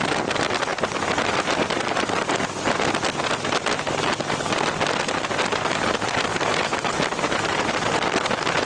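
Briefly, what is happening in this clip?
Wind rushing over the microphone of a motorcycle at highway speed, with the engine's low, steady running note underneath.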